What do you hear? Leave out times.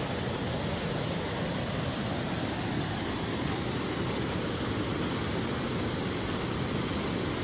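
Waterfall pouring and splashing over rocks: a steady, even rush of falling water.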